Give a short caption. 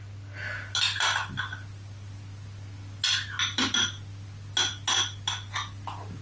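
Metal spoon clinking and scraping against a ceramic bowl as a mixture is spooned out of it: short clinks in a few small clusters.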